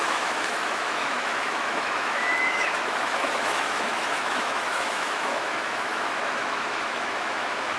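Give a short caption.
Steady rushing of a flowing salmon creek, with a couple of brief sharp clicks.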